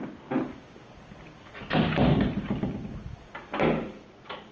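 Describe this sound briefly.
An interior door being handled.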